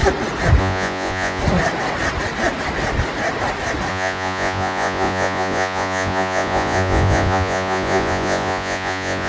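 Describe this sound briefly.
Folding hand saw cutting through a log, steady back-and-forth rasping strokes of the blade in the wood.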